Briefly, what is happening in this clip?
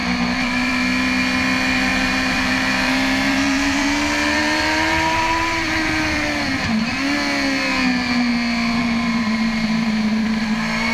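Suzuki GSX-R inline-four sport-bike engine heard from on board while lapping a race track: the revs climb and fall over and over with the throttle, dropping sharply at gear changes.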